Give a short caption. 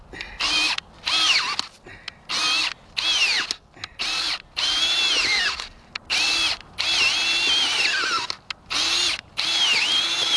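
Hart cordless drill turning a large earth auger into soil.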